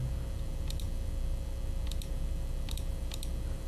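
Computer mouse clicking: four pairs of short clicks, each pair about a tenth of a second apart, over a low steady hum.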